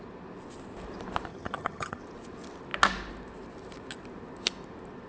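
A small plastic screw-top cosmetic jar of builder gel being opened by hand. The lid turns off with a run of small clicks about a second in and a sharper click a little later, followed by a couple of light ticks as the seal inside is picked at.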